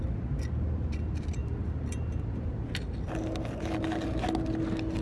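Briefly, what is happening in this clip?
Metal hand trowel digging into gravel and soil, scraping and clinking against the stones in irregular sharp clicks as gravel is pushed aside.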